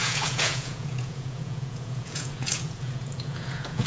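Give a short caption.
King crab leg shell being broken open by hand and the meat pulled out: a few sharp cracks and clicks.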